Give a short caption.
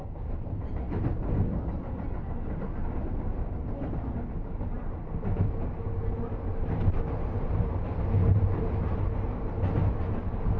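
Keio 7000 series electric train running on the rails, heard from inside the passenger car: a steady rumble of wheels and track.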